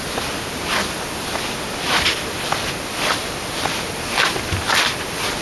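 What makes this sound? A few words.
cat paws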